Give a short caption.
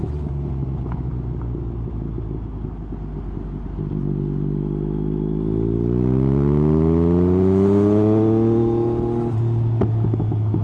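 Yamaha MT-09 SP's inline three-cylinder engine through an Akrapovic Carbon Racing-Line exhaust with the dB killer out, heard from the rider.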